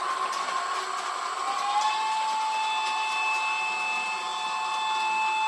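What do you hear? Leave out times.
Electric-train sound from an H0 model locomotive's sound decoder: a steady machine hum with faint clicking.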